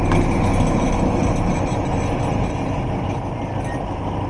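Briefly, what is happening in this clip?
Diesel locomotive engine running with a steady low hum, under a rumbling noise that grows and fades a few times.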